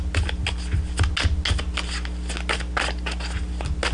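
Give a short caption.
A tarot deck being shuffled by hand: a quick, irregular run of light card flicks and taps.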